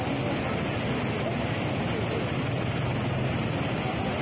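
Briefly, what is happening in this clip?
Floodwater rushing across a road, a steady unbroken rushing noise. The river has overflowed after very heavy rain upstream.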